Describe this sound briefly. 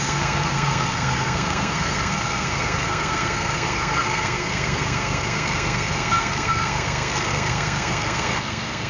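Small petrol engine driving a scuba air compressor, running steadily while it charges dive tanks.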